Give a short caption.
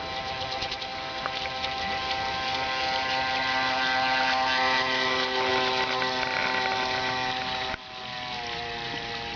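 Electric motor and drive train of an RC model runabout (Kyosho AP-29-type motor) running at speed with a steady whine of several tones, growing louder as the boat comes near.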